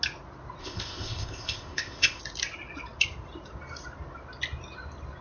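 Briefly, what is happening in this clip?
A person chewing and smacking their lips while eating.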